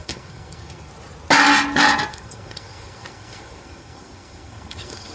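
Two sharp metallic clangs about half a second apart, each ringing briefly, from sheet-metal electrical meter base enclosures being handled and knocked together.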